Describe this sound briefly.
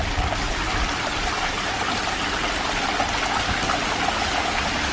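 Water trickling and splashing down a newly built stone cascade into a pond as the pump runs it for the first time, the flow building and the sound growing steadily louder.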